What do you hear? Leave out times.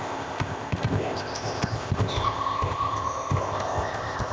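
Indoor volleyball game: sharp smacks of the ball being spiked, passed and hitting the hard court floor, with players' voices calling and shouting between and during rallies.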